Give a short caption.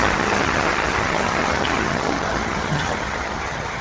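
Audience applauding, slowly dying away.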